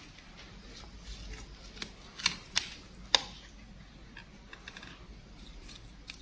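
Metal tweezers clicking and scraping against the plastic frame and mainboard parts of an opened Infinix phone, with a few sharp clicks about two to three and a half seconds in over faint room noise.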